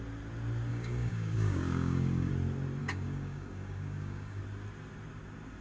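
A vehicle engine running close by: its hum rises in pitch and gets louder about one and a half seconds in as it revs, then eases off near the end. A single sharp click about halfway through.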